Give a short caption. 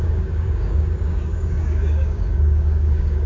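Cabin noise inside an Alexander Dennis Enviro400H hybrid double-decker bus on the move: a steady heavy low rumble from the drivetrain and road.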